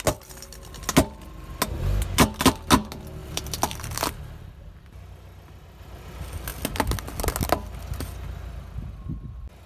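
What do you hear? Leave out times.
A car tyre rolling slowly over plastic and rubber objects on asphalt, with repeated sharp cracks and snaps of plastic breaking over the low rumble of the car.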